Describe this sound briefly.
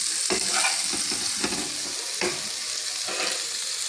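Boiled macaroni, chicken and green capsicum sizzling in a hot pan as a spatula stir-fries them: a steady sizzle with irregular clicks and scrapes of the spatula against the pan.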